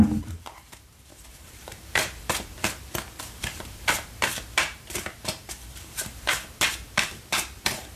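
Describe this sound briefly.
A tarot deck being shuffled by hand.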